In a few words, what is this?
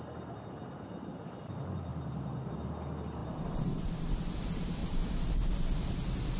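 cricket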